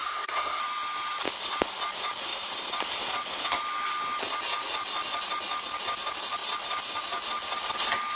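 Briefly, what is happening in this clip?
Electric arc welding on a steel plate: a steady crackling and hissing of the arc, changing a few times as the weld stops and restarts.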